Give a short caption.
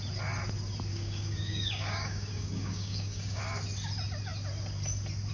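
Rose-ringed parakeets calling.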